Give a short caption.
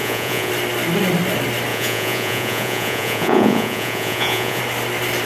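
Tableware clatter.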